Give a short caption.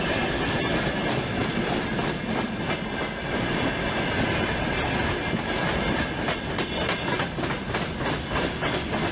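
Long freight train of open-top wagons rolling past close by on the broad-gauge LHS line, its wheels clicking over the rail joints in a steady clickety-clack over a low rumble, with a faint high whine from the wheels.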